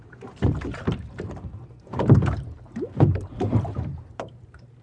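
Kayak on the water: irregular splashes and sharp knocks against the hull, in uneven bursts.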